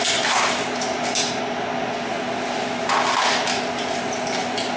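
A few brief rustling scrapes as a jacket is swept aside and an XDm pistol is drawn from and pushed back into a cowhide outside-the-waistband holster, over a steady faint hum.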